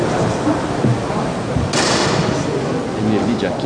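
A single sharp knock about two seconds in, with a short echo, over faint murmur of voices in a large hall; a smaller click comes about a second in.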